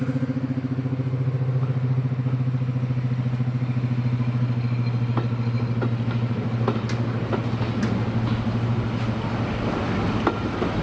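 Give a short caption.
Heritage British Rail diesel locomotive engine running under power with a loud, steady low drone.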